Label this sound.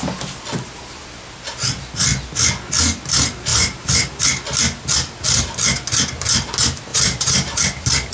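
knife scraping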